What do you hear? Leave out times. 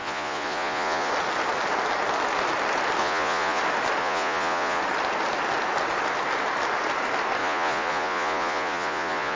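Audience applauding steadily.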